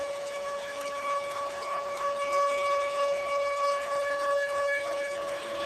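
One long horn-like tone held at a single pitch with a row of overtones, steady for several seconds and then fading out near the end, in the large echoing space of the arena.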